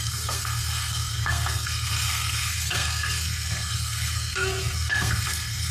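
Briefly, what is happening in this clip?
Chicken pieces sizzling in a steel pot while being stirred with a wooden spoon, a steady hiss with a low hum underneath.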